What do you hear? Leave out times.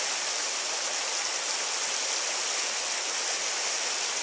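River rapids rushing over rocks: a steady, unbroken hiss of fast, shallow water.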